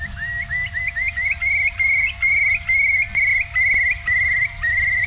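A bird singing: a run of short rising notes that come faster and faster and run into bubbling trills, over a steady low rumble.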